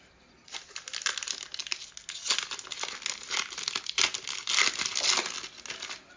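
Foil wrapper of a Panini Prizm football card pack being torn open and crinkled by hand. A dense crackling run starts about half a second in and lasts several seconds.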